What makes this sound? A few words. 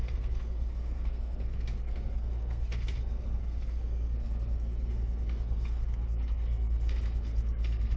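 bus engine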